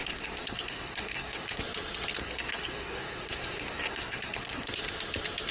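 Typing on a computer keyboard: two runs of quick keystrokes with a short pause near the middle.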